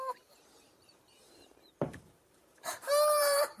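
A man's stifled, high-pitched squealing laughter, held in behind his hand: a squeal at the start and a second, longer one about three seconds in, with a near-quiet gap between. A sharp click comes at about two seconds.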